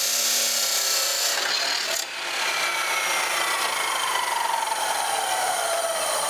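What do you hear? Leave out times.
Abrasive chop saw cutting steel tubing.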